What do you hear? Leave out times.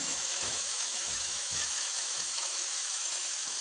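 Corded electric drill with a red core bit grinding through a ceramic tile: a steady, high-pitched grinding whine.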